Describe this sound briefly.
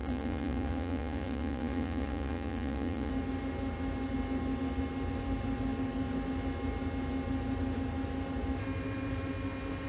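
Mori Seiki CL-200B CNC lathe running with a steady hum and several steady tones, its spindle turning for a runout check.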